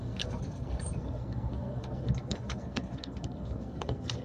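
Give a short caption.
Scania Omnicity city bus driving, heard from inside the passenger cabin: a steady low rumble of engine and road, with frequent small clicks and rattles throughout.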